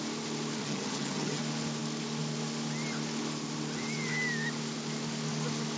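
Motorboat engine running steadily at speed, with the rush of water from its churning wake.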